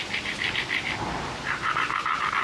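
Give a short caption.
A mussel shell being rubbed fast back and forth against a stone, grinding it down to an edge: rapid scraping strokes in long runs with short pauses between.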